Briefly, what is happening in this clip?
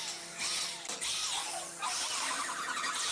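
Corded electric drill boring holes into a hardwood board, run in a series of short bursts with pauses between them.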